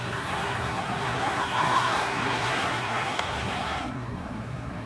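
A rushing, wind-like noise that swells and then cuts off suddenly about four seconds in, over a faint steady low hum.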